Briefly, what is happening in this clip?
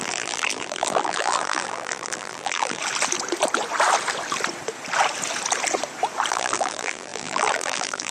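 Kayak paddle strokes: the blades dip into the river, with water splashing and dripping off them in an uneven run of short splashes.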